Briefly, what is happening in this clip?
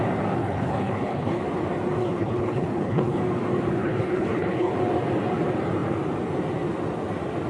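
Jet engine noise from Lockheed F-80 Shooting Star fighters' Allison J33 turbojets running on the ground: a steady, loud roar.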